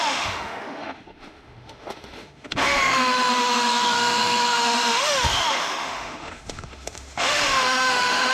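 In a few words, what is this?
chainsaw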